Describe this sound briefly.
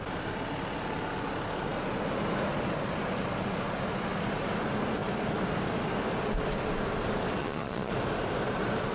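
Mercedes-Benz Unimog UHE 5023's 5.1-litre four-cylinder diesel engine running at low speed under load as the truck crawls over rough dirt and rocks; the sound changes abruptly several times.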